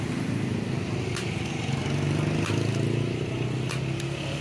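A motor engine running steadily, its pitch wavering slightly, with three sharp clicks a little over a second apart.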